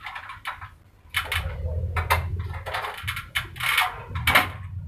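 Irregular metal scraping and knocking as a 1 PK split air-conditioner outdoor unit is shifted by hand along its steel wall bracket. The scrapes come thicker and louder from about one and a half seconds in.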